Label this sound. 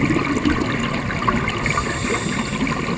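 scuba bubbles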